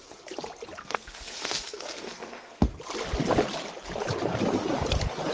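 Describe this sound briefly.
Kayak being forced through a narrow, overgrown stream: reeds and leaves rustling and scraping against the boat and the helmet camera, mixed with irregular paddle splashes and knocks.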